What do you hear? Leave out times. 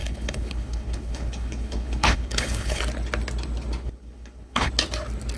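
Table knife scooping mayonnaise and scraping and tapping against the jar and pot: a few sharp clicks and soft wet scrapes over a steady low hum.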